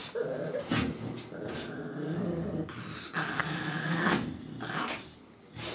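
An English bulldog and a Yorkshire terrier growling low and snuffling, in uneven bursts with short pauses.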